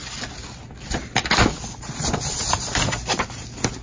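A folded paper instruction leaflet being unfolded by hand: crinkling and rustling with sharp crackles, loudest about one and a half seconds in and again around three seconds.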